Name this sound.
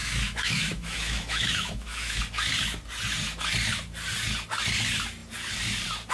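rubbing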